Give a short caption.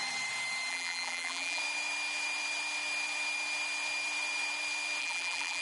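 CNC milling machine's spindle and end mill cutting a metal plate under flood coolant.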